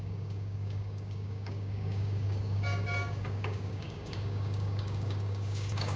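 Electric metal lathe running with a steady low hum that dips briefly a little past the middle. A short ringing metal clink comes about two and a half seconds in, and a few light knocks near the end.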